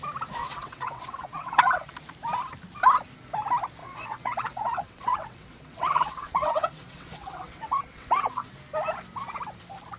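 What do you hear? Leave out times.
A flock of Bronze Orlop turkeys chirping: many short, high calls, one after another and overlapping, with a few sharp clicks between them.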